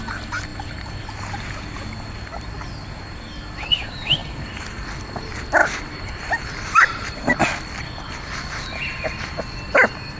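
Month-old Bắc Hà puppies giving short yelps and squeaks while jostling at a water basin. There are several brief cries in the second half, the loudest about halfway through.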